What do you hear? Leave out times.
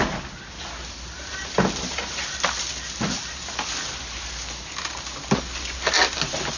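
Dry palm fronds and branches rustling and crackling as they are pulled and dragged by hand, with scattered sharp snaps at irregular intervals.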